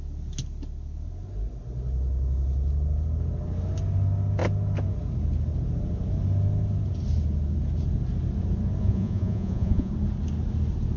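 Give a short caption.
BMW M550d's quad-turbo 3.0-litre straight-six diesel heard from inside the cabin.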